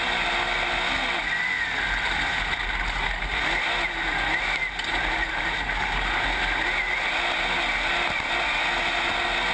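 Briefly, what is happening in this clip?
Dirt late model race car's V8 engine running hard at racing speed, heard loud from inside the cockpit, its pitch rising and falling as the driver goes on and off the throttle through the turns.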